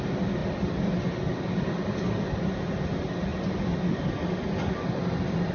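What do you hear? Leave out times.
Steady low mechanical hum inside the enclosed Sky Cabin observation tower cabin.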